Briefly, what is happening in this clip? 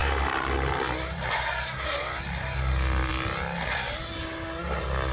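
Electric 3D RC helicopter with an Egodrift brushless motor flying aerobatics, its rotor and motor whine rising and falling in pitch again and again as the blade pitch is pumped through flips. An uneven low rumble runs underneath.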